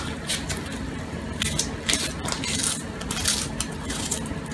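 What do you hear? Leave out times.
Knife cutting through a half onion held in the hand over a pot.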